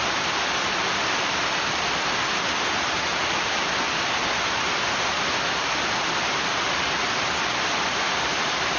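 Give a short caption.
Steady rain falling on leafy garden vines, an even hiss with no single drops standing out and no thunder.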